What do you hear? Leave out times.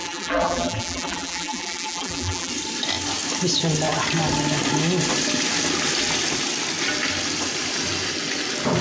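Onion-tomato masala frying and sizzling in oil in a clay handi while it is stirred with a spoon.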